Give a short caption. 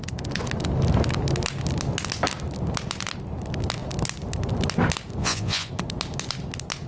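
Split kindling fire catching and burning, with dense crackling and sharp pops throughout.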